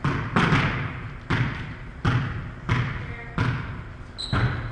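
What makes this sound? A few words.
volleyball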